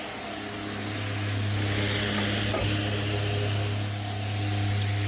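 Electric pedestal fan's motor giving a steady low hum that grows louder about half a second in, with a brief knock about halfway.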